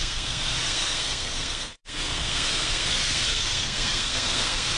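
Steady hissing noise with no pitch, strongest in the high range. It drops out for an instant about two seconds in, then resumes at the same level.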